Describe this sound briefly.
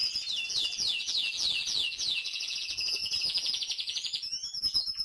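Domestic canaries singing: long, fast songs of rapid repeated-note trills and rolls, with a few short breaks between phrases.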